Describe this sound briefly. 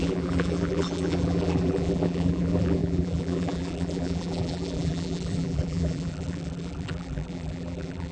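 A coupled pair of 71-605A trams rolls in along the rails and draws up at a stop, with a steady rumble of running gear and wheels.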